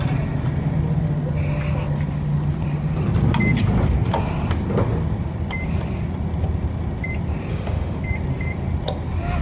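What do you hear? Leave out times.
Steady low machinery hum in an elevator lobby.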